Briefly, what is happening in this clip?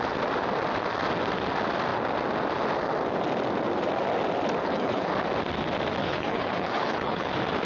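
Freefall wind rushing over a skydiver's helmet-mounted camera microphone: a loud, steady rush of air that does not let up.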